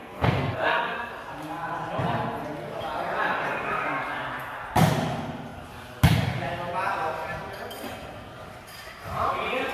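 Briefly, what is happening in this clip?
A volleyball being hit during a rally.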